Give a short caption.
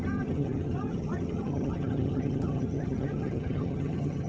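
Twin-turbo Coyote 5.0 V8 of a 2014 Mustang idling steadily.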